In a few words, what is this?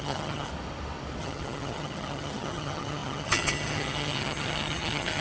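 machinery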